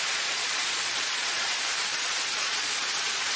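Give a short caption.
Steady rushing noise, like fast water.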